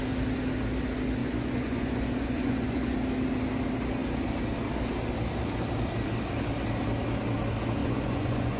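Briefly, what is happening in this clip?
Scania R truck's diesel engine idling steadily, a low even hum that holds throughout.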